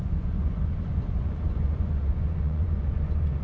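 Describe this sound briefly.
Scania R580 truck's V8 diesel engine running with a steady low drone.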